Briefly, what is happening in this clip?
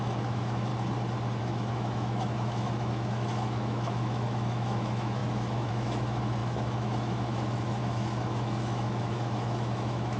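A steady low hum throughout, with a few faint ticks and rustles of thread being drawn through leather during hand-stitching.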